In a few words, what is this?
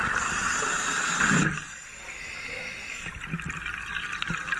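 engine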